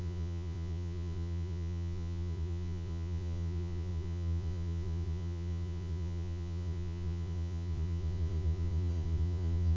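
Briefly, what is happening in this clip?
Desktop PC's cooling fans running under benchmark load.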